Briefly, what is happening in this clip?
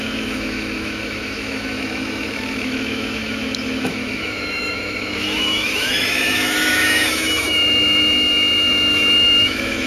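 Radio-controlled Hitachi Zaxis 870 LCH scale hydraulic excavator working: its pump and drive motors give a steady high whine whose pitch steps as the boom and bucket functions change.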